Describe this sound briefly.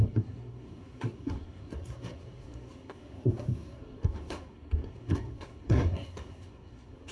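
Hammer striking a wooden block held against a castle joint of a wooden table frame, knocking the joint together. A few light knocks come first.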